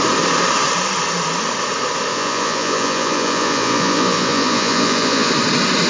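Small RC model jet turbine running steadily: a smooth, even rush of exhaust with a thin high whine over it.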